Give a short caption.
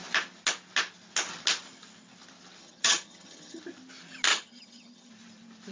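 Bubble wrap being popped by hand.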